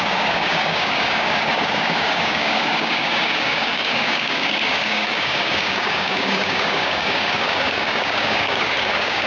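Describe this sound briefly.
Steady rolling hiss and whirr of model trains running on the layout's track, wheels on rails and small motors, with no pauses.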